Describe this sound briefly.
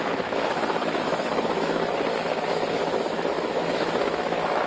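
Mil Mi-17 (Mi-8 family) twin-turbine transport helicopter hovering low, its engines and rotor running loud and steady, with the hiss of rotor downwash blasting the water surface.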